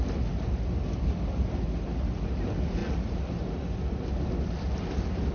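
Wind buffeting the microphone aboard a boat out on the water: a steady, uneven low rumble with water noise beneath.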